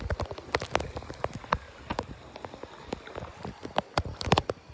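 Lazy-river water splashing and dripping: irregular sharp splashes and drops, several a second, over a low wash of moving water.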